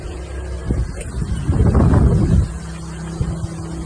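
Low steady hum of a motor running, with a louder low rumble swelling and fading about two seconds in.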